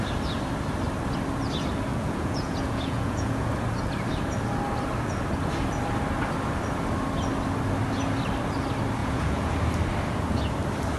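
Small birds chirping sporadically in short, high notes over a steady low background rumble.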